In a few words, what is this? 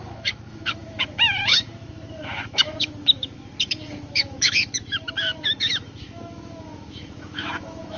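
shrike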